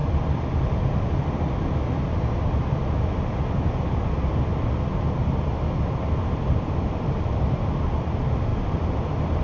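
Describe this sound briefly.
Airbus A319 cockpit noise on final approach: a steady, low rushing of airflow and engines with no change in level.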